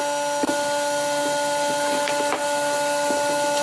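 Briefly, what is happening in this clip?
Steady hum of a workshop machine's electric motor running.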